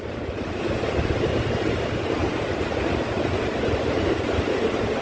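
R160 subway car's steady rumble and hiss, heard inside the car.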